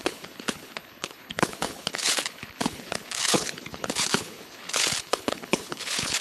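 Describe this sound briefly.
200-shot, 30 mm consumer fireworks cake (Klasek C2003BP/C Best Price) firing a continuous volley.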